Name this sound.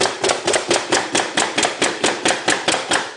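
staple gun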